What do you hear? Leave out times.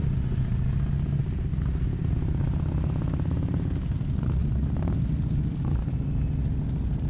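A column of motorcycles riding past one after another, their engines running steady and loud.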